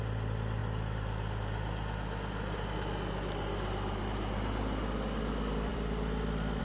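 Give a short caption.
Big-rig truck diesel engines running as trucks pull away.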